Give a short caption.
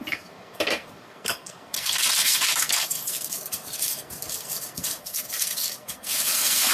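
Kitchen cooking sounds: a silicone spatula stirring and clicking against a stir-fry in a wok.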